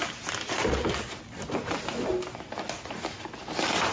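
Brown paper mailer rustling and crinkling as a scrapbook is pulled out of it. There is a sharp knock about a second in and a louder crinkle near the end.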